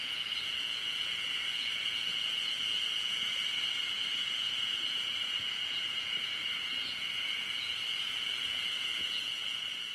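A steady, high, unbroken chorus of insects in a forest, with a few faint bird chirps over it; the sound fades out near the end.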